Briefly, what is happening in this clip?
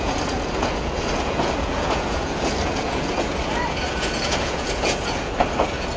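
Bangladesh Railway diesel locomotive rolling slowly past at close range.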